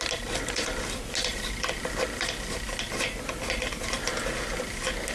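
Scattered light clicks and taps, irregular, a few a second, over a faint room hiss.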